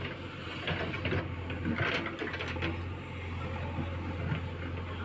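JCB 3DX backhoe loader's diesel engine running steadily while the backhoe bucket digs into a heap of earth, with a few crunching, scraping sounds of soil and stones, the loudest about one and a half seconds in.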